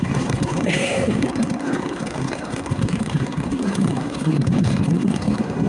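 Bicycle ride on a paved path: an irregular low rumble of wind on the phone microphone mixed with tyre and frame noise, with one brief louder, sharper sound about half a second in.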